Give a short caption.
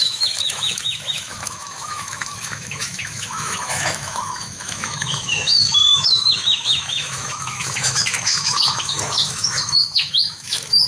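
Puppies eating cooked rice from a metal tray: irregular chewing, smacking and snuffling, with clicks of teeth and muzzles on the tray. Short bursts of high-pitched chirps come and go several times.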